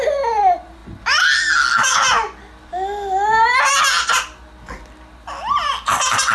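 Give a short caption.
A baby laughing in about five bouts of belly laughter with short pauses between, some rising or falling in pitch like squeals.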